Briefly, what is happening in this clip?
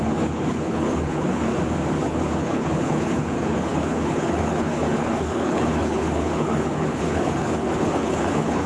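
Steady rushing hum of a powder-coating spray booth's air extraction, with an electrostatic powder gun spraying powder onto an alloy wheel.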